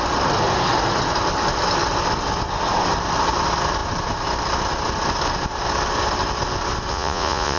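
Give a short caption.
Honda NSR250R's two-stroke V-twin running under way, heard from a camera mounted on the bike, with the ragged, broken-sounding note that the owner likes.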